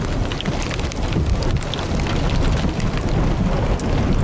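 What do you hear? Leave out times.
Rain falling on and around the microphone, many sharp ticks over a steady rush, with gusty storm wind buffeting the microphone in an uneven low rumble.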